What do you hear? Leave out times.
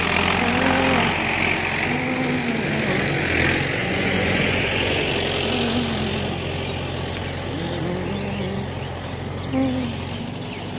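Diesel farm tractor engine running steadily with a low, even drone, the tractor working the field.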